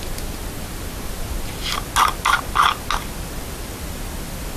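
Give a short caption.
Long extension fingernails tapping and clicking against small plastic glitter jars.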